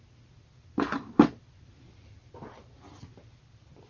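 Small flashlight being opened and loaded with batteries by hand: two sharp clicks about a second in, the second the louder, then a few faint clicks and rubs.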